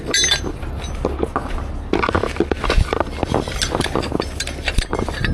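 Steel recovery chain clinking and rattling as it is dragged over gravel and mud, its links and hook knocking together in a run of irregular metallic clinks.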